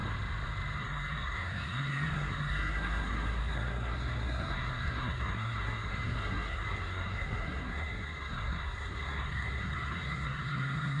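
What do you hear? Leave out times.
Motorcycle engine running on the move, its pitch rising and falling as it speeds up and slows, over a steady rush of wind noise.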